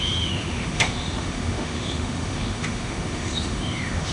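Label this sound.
ABS valve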